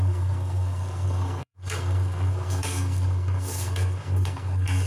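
A steel pot of pasta boiling, with water bubbling, while a spoon stirs it and clinks a few times against the side of the pot in the second half. A steady low hum runs underneath, and the sound cuts out briefly just before two seconds in.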